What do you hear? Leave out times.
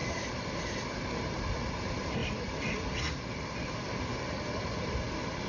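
Steady hiss of steam escaping from a miniature steam traction engine.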